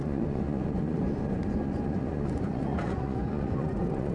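Cabin noise inside an Airbus A320-212 during the landing on the runway: a loud, steady rumble of engines, airflow and wheels.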